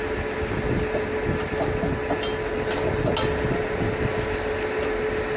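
Steady machine hum with a single constant tone, over wind buffeting the microphone; one sharp click about three seconds in.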